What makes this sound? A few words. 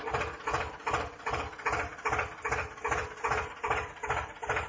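tractor engine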